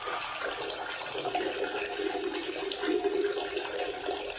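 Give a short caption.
A steady stream of liquid splashing into toilet water, the sound of someone peeing. It starts abruptly and runs on evenly.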